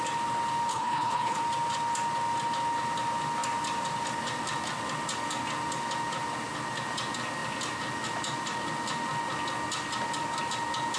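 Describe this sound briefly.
miniPelleter 18 pellet mill running under load, pressing fish-feed mash through an 8 mm die: a steady high mechanical whine with a rapid, dense ticking over it as fresh pellets pour into a plastic bucket.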